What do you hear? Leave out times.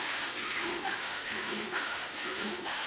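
Milk squirting from a cow's teats into a plastic bucket during hand milking: a steady spray made of quick, repeated squirts.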